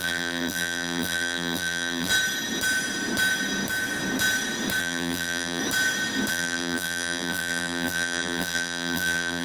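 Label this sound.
hammer on anvil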